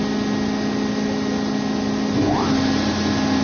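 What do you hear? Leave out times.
F-4EJ Phantom engine start: a steady machine hum that begins suddenly and slowly grows louder.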